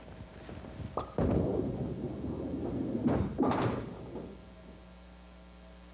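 Bowling ball thudding onto a wooden lane about a second in and rolling with a steady rumble, then a sharp crack about two seconds later as it hits the pin.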